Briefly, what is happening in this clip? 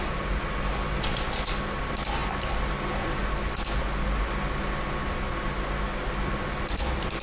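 Computer mouse clicking: short sharp clicks at irregular intervals, some in quick pairs, as points are picked in CAD software, over a faint steady hum.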